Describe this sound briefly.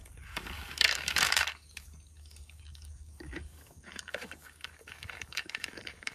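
Stray cats eating, with a steady run of small clicks.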